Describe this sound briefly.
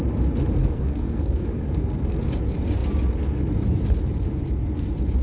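A car driving along a town street: steady low engine and road rumble.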